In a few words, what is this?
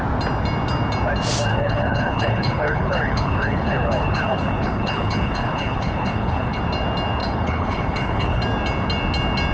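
crossing bell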